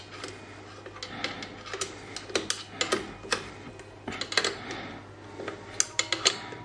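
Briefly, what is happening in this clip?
Irregular metallic clicks and knocks as the metal parts of a milling machine power feed unit are handled and fitted, over a steady low hum.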